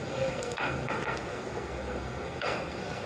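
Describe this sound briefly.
Light clicks and clinks of small hard makeup items being handled.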